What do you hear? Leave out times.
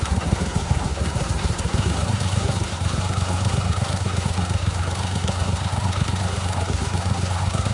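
Mud Buddy HDR 40 EFI fuel-injected surface-drive mud motor running steadily under way.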